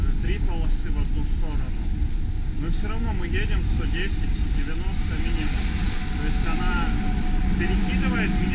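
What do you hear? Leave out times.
Steady road and engine rumble inside the cab of a Pilote G740 motorhome cruising on a motorway, with indistinct voices talking over it.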